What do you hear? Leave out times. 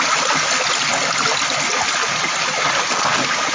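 River water flowing and trickling steadily, with scattered small clicks and splashes.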